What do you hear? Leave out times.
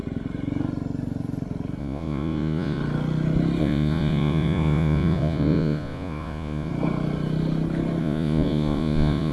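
Yamaha WR250R's single-cylinder four-stroke engine running while the bike is ridden off-road. The engine note holds steady for stretches and shifts pitch a few times as the throttle changes.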